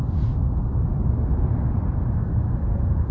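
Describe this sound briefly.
Steady low rumble of wind buffeting the microphone on open water.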